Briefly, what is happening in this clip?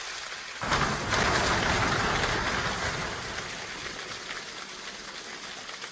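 A rainstorm imitated by a crowd of people with their hands and bodies.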